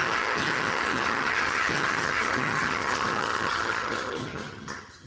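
Audience applauding with many hands clapping, fading out near the end.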